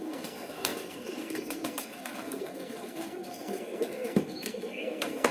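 Domestic pigeons cooing continually in a loft, the calls overlapping, with a few sharp knocks, the loudest about half a second in and near the end.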